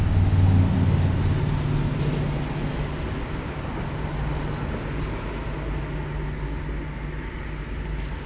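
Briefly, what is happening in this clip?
Outdoor ambience.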